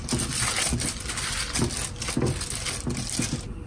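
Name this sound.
plastic crinkling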